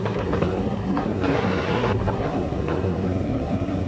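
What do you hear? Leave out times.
Boeing Stearman biplane's radial engine and propeller running steadily at cruise power, with wind rushing over the open cockpit.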